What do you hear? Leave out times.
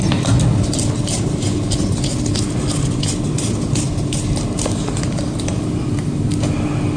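Small clicks and taps of a screwdriver and wires being worked at the screw terminals of a fan motor's connection box.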